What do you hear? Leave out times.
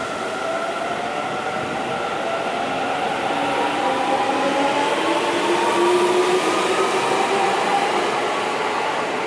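Seibu Railway electric commuter train moving along the station platform, its traction motors giving a whine that slowly rises in pitch as the train picks up speed, over the rumble of wheels on the rails.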